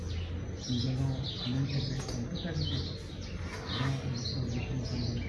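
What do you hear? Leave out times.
Many small birds chirping continuously in quick, short, falling notes, with low voices murmuring underneath.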